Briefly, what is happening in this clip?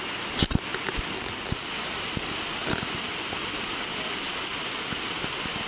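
River rapids rushing steadily, a constant wash of whitewater noise. A few brief knocks stand out.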